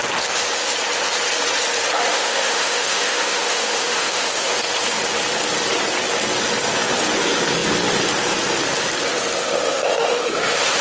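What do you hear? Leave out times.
Marinated chicken legs sizzling steadily in hot fat in a non-stick kadai.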